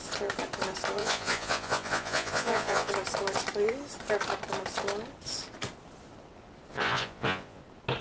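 Tarot deck being shuffled by hand: a rapid run of card flicks for about five and a half seconds, with quiet speech mixed in. After a pause, two sharp slaps near the end as a card is laid down on the table.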